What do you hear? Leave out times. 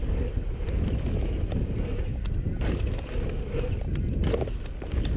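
Mountain bike riding fast down a dirt singletrack: a steady low rumble of tyres on packed dirt and wind on the microphone, with the bike rattling over bumps and a few sharp knocks as it hits them.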